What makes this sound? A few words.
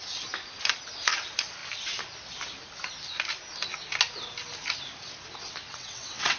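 brush on metal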